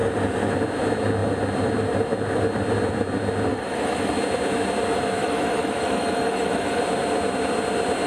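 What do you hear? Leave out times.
Valveless pulse jet, fed by a 70 mm electric ducted fan at its intake, running flat out on a test stand.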